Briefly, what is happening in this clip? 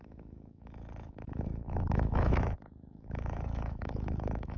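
Grey tabby kitten purring steadily close to the microphone.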